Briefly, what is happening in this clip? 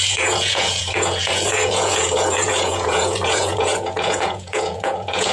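Mustard seeds crackling and popping in hot sesame oil in an iron kadai.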